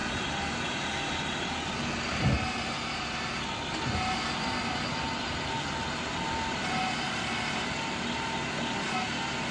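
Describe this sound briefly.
Tractor engine running steadily while it powers a Bull backhoe attachment digging sand.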